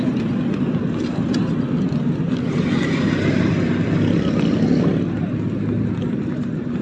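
A steady low engine drone that holds its level throughout.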